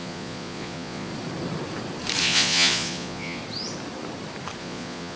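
A brief rustle of dry leaves about one and a half seconds in, lasting about a second, followed by a short rising bird chirp, against a faint forest background.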